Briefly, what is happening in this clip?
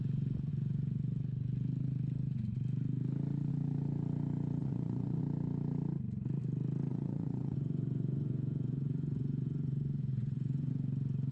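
Small motorcycle's engine running under way, heard from the rider's seat, its note rising and falling with the throttle.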